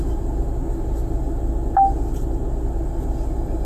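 Single short beep from a Sony XAV-9500ES touchscreen head unit confirming a tap on a menu item, about two seconds in, with a faint click near the start, over a steady low background hum.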